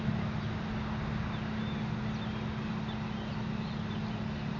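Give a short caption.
A steady low mechanical hum over outdoor background noise, with a few faint, short high chirps.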